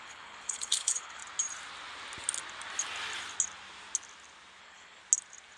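Scattered small, sharp clicks and light jingles, about a dozen, the loudest about a second in and near the end, over a faint hiss that fades.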